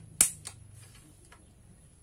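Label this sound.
air rifle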